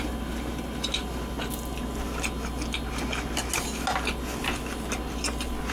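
Soft, scattered mouth clicks and smacks of someone chewing food close to a microphone, a few irregular ticks a second, over a steady low hum.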